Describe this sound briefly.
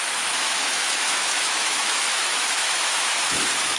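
Heavy thunderstorm rain pouring steadily, hissing and splashing on pavement and leaves.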